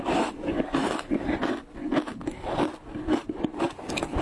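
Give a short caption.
Crunching and chewing of shaved ice coated in matcha powder: a dense, irregular run of crisp crunches and crackles as the ice is bitten and ground between the teeth.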